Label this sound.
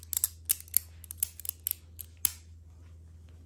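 plastic packaging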